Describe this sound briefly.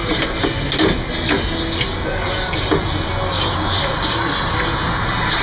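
Small birds chirping repeatedly in the background.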